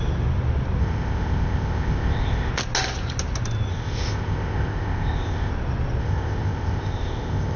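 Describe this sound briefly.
A single slingshot shot from a Magpie Hunter Light firing 1/4-inch steel.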